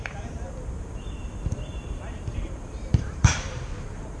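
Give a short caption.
A football being kicked on an artificial-turf pitch: about half a dozen sharp thuds at irregular intervals, with players' distant shouts in between. A steady low rumble runs underneath.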